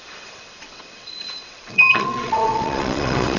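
Elevator at a landing: a short high beep about one and a half seconds in, then a click and a chime of a few held tones, followed by a steady low rumble as the lift doors open.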